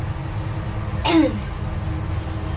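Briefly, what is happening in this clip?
Kitchen sounds over a steady low hum.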